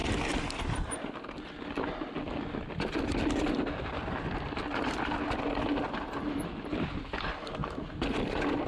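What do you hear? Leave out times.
Mountain bike being ridden over rock: the tyres rumble and the bike rattles, with many small knocks and clicks, and a steady hum comes and goes.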